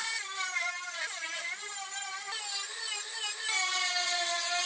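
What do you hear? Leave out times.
Handheld rotary tool whining as its carving burr cuts a spiral groove into apple burl wood. The pitch dips and recovers as the burr bites in.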